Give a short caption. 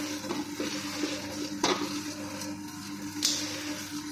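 Vertical slow (masticating) juicer running: a steady motor hum under irregular cracking and crunching as the auger crushes fruit and vegetables.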